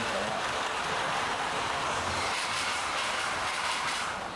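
Model train running on the layout's track: a loud, steady whirr and rattle of the locomotive's motor and wheels on the rails, easing briefly near the end.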